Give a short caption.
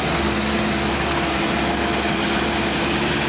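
Sherp amphibious ATV's diesel engine running under load as it works through marshy water and grass.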